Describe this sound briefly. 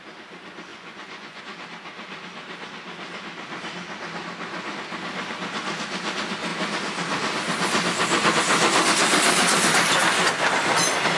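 JNR Class C57 steam locomotive working under steam.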